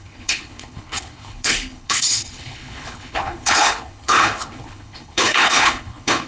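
Metal spatula scraping and clanking against an aluminium kadhai while stirring a thick curry gravy, in a series of short separate clatters. Near the end a steel lid clatters onto the pan.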